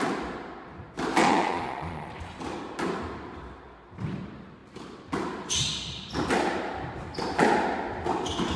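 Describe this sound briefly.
Squash rally.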